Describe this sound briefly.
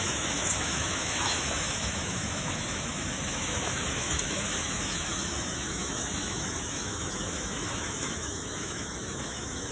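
A steady, even rushing noise.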